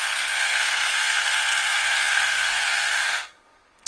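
2NICE portable rechargeable water flosser running at its maximum pressure setting: its pump buzzes steadily while the water jet sprays into a glass bowl and splashes. It switches off suddenly about three and a half seconds in.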